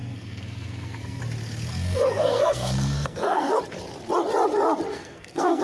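A dog barking in short loud bouts, four of them about a second apart, starting a little over one and a half seconds in. Under the start runs a low steady hum that stops about three seconds in.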